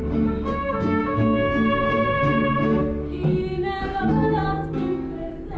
neoscenes: Garrisons memorial mariachi band
CO, USA, 21 January 2012